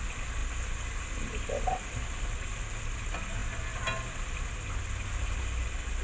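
Chicken wings deep-frying in hot oil, a steady sizzle and crackle, with a small click about three and a half seconds in.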